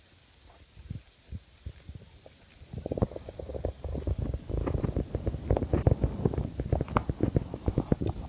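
Wind buffeting the phone's microphone: a low rumble with crackles, light gusts at first, turning much heavier about three seconds in.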